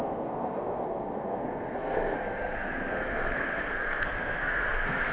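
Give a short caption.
Rushing whitewater of a river rapid, a steady wash of water noise.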